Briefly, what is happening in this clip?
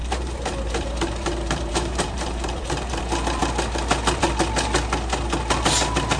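Domestic sewing machine stitching a boxed corner through layered fabric.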